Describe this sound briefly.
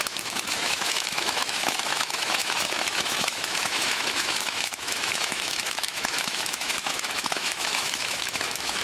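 Sugarcane field burning: dense, continuous crackling and popping of flames through the cane stalks and leaves.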